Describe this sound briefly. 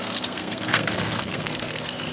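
A wooden building burning, crackling and popping continuously, with the steady hiss and spatter of fire-hose water streams playing on the flames.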